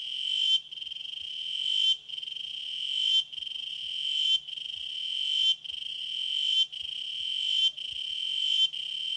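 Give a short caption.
Cicadas calling: a high, ringing buzz that swells and cuts off sharply, over and over.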